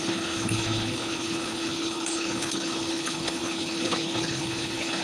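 A handful of sharp clicks and taps as a copper shrinking tip is handled and fitted into a handheld body-repair welding gun, over a steady electrical hum.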